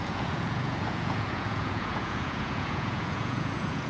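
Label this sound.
jet airliner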